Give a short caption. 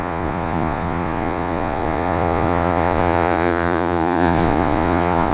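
Steady city road traffic noise from a multi-lane street.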